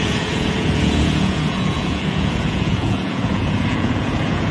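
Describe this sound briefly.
Steady road traffic noise, vehicles running along the road with a continuous low engine hum and rushing sound.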